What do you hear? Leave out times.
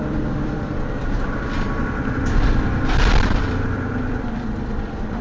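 Mercedes-Benz Citaro city bus engine idling steadily while the bus stands at a stop.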